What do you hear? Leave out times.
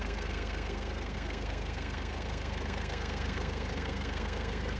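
Diesel engine of a Rodex 77W wheeled excavator idling steadily, heard close up with the engine cover open.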